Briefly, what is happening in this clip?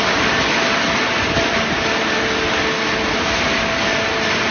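A horizontal hydraulic baler running, with a steady machine hum made of several tones.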